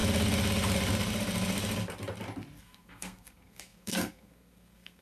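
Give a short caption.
Sewing machine running at a steady speed, stitching the lining into a small fabric purse.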